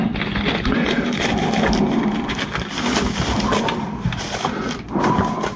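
Thin clear plastic wrapper crinkling and crackling in the hands as a booklet is slid out of it, a steady run of fine crackles.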